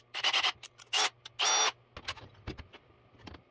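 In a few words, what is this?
cordless drill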